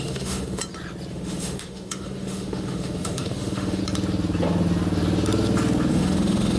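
Spoons clinking and scraping on ceramic plates during a meal, under a low droning hum that grows louder to its peak about six seconds in, then drops.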